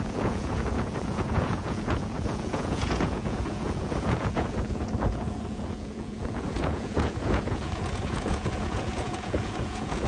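Wind buffeting the microphone on a small fishing boat running at sea, the outboard motor's steady hum underneath, with irregular gusts and thuds throughout.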